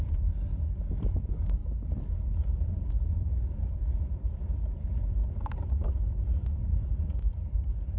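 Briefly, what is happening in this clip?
Steady low rumble of road vibration and wind on a handlebar-mounted action camera as a road bike climbs slowly over tarmac.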